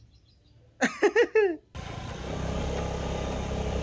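A motor scooter being ridden: its small engine runs steadily under wind and road noise, which start abruptly about two seconds in. Just before, a short voice is heard over faint bird chirps.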